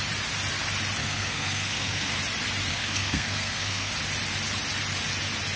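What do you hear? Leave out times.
Steady rain falling, an even hiss throughout.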